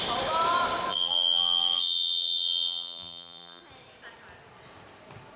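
Voices calling out on an indoor basketball court, then a referee's whistle blown in one long blast of about a second and a half that jumps up in pitch halfway through.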